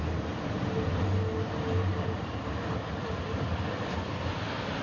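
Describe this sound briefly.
Articulated tram rolling past along street track: a steady rumble of wheels on the rails with a low hum.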